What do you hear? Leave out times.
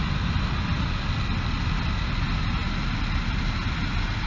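Two race cars at full throttle side by side, heard from a camera mounted outside one of them: a steady rush of wind over the microphone with the engines droning underneath.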